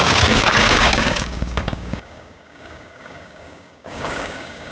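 Loud crisp crackling and crunching that fades out over about two seconds, followed by a fainter rustle about four seconds in.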